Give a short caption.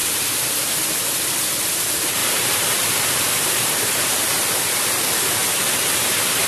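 Waterfall and its rocky cascade rushing.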